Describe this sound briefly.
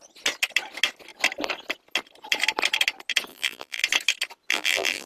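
Light, irregular metal clicks and clinks of a 10 mm T-handle socket wrench turning and tightening the seat-bracket bolts on a motorcycle frame.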